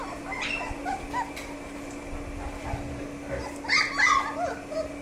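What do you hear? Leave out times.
Great Dane puppies whimpering and yipping with short, high calls.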